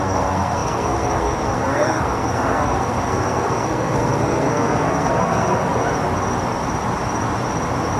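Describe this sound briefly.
Steady high-pitched insect trill over a low, even background rumble.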